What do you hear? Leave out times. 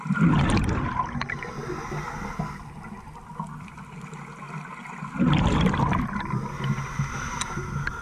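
Scuba diver breathing underwater through a regulator.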